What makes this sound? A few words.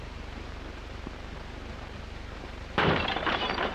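breaking glass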